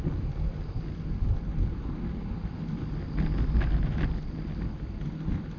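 Wind buffeting a GoPro Hero 10 Black's microphone on a moving road bike: a low, gusting rumble that swells briefly about three and a half seconds in.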